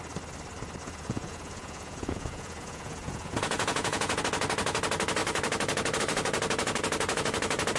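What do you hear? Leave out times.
A machine gun mounted on an SH-60 Seahawk helicopter, heard from inside the helicopter.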